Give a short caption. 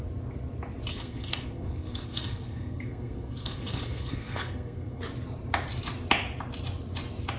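Kitchen knife cutting a lime on a plastic cutting board: many irregular short taps and slicing clicks as the blade chops through the fruit and meets the board, over a steady low hum.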